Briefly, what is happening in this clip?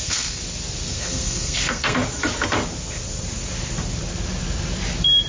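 Road force wheel balancer testing a car tire.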